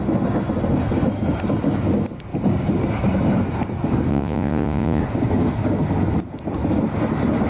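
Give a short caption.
Freight train of mostly empty coal hopper cars rolling past: steel wheels on rail, a steady rumble and rattle, with a few brief dips in level.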